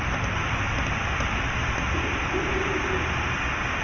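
A few soft computer-mouse clicks, two close together and then three spaced about half a second apart, over a steady background hiss.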